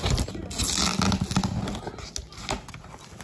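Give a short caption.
Cardboard shipping box being opened by hand, its sticky packing tape and flaps tearing and scraping in a string of sharp crackles and clicks.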